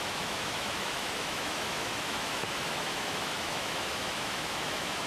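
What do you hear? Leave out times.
Steady rush of falling water from a waterfall.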